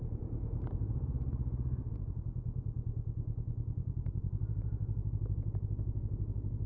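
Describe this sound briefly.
Honda CB500F's parallel-twin engine running steadily as the motorcycle is ridden, its level rising and dipping a little as the throttle is eased and opened.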